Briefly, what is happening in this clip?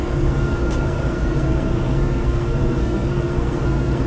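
Steady room noise: a constant low hum with a faint whine over it and hiss, with a few faint ticks.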